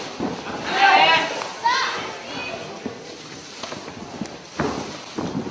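A few high-pitched shouted calls from voices in a small hall, loudest around a half to one and a half seconds in, then a few dull thumps near the end.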